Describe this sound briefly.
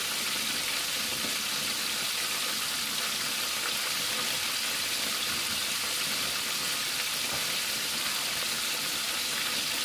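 A whole tilapia deep-frying in hot oil: a steady crackling sizzle.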